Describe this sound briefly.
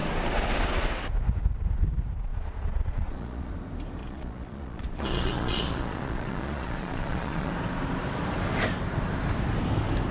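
A car on the move, heard from inside the cabin: steady road and engine noise with a heavy low rumble.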